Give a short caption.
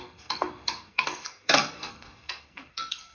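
Eating sounds: spoons and chopsticks clicking against ceramic bowls together with chewing, as a string of irregular light clicks.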